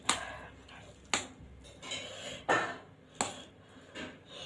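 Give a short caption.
Close-mic eating sounds: a fork clinking and scraping against a steel plate while twirling spicy instant noodles, with chewing and slurping of noodles.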